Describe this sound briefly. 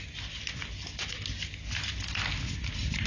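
A sheet of school notebook paper crinkling and crackling as hands twist and press it tightly around a lime, a faint stream of irregular crackles.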